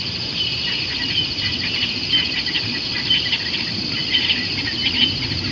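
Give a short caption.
An evening chorus of insects gives a steady high drone.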